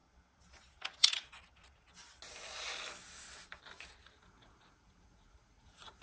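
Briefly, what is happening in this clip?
Small metal pieces clinking against a hard surface: a few separate sharp clicks.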